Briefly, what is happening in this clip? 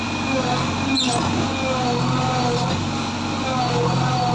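JCB 3DX backhoe loader's diesel engine working under load while the backhoe arm digs.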